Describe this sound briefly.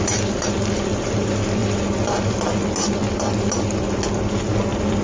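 Sliced onions and green capsicum sizzling as they fry in oil in a wok.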